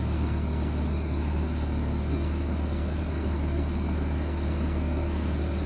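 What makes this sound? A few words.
motorcycle engine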